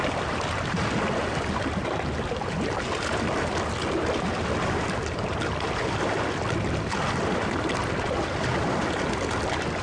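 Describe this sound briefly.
Choppy sea water lapping and splashing in small irregular slaps.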